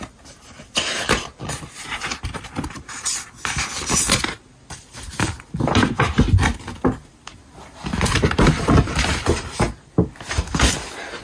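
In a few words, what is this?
paper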